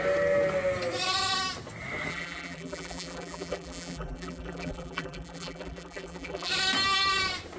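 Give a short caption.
Sheep bleating in a barn pen.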